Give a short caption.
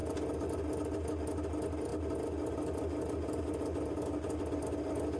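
Snowmobile engine idling steadily with no revving.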